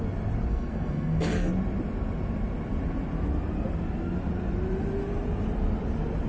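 Madrid Metro train running, heard inside the carriage as a steady rumble. A short loud burst of noise comes about one and a half seconds in, and a faint whine slowly rises in pitch over a few seconds.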